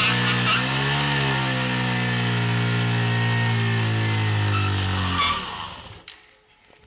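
Motorcycle engine held at high revs for a burnout, spinning the rear tyre. The revs sag briefly about a second in, climb back and hold steady, then the throttle is shut about five and a half seconds in and the engine sound falls away quickly.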